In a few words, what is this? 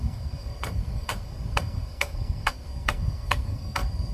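bamboo tapping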